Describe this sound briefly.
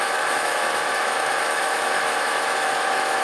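Vintage film projector running: a steady mechanical whir from its motor, holding several even tones.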